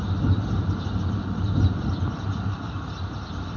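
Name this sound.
thunder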